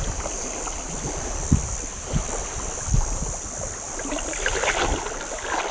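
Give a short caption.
Shallow seawater sloshing and splashing around a person's legs as they wade, with scattered small splashes.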